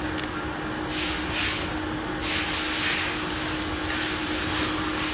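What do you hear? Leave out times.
CNC milling machine running in a machine shop: a steady mechanical hum.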